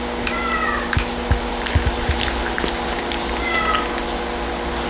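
A few faint, short, high-pitched cat mews, with several soft clicks between them, over a steady low electrical hum.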